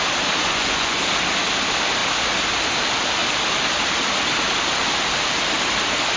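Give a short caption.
Small cascades of water pouring over boulders: a steady, unbroken rush of falling, splashing water.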